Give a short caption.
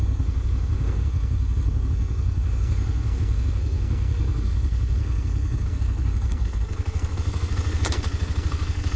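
Motorcycle engine running on a ride over a gravel road, with heavy low wind rumble on the helmet-mounted microphone.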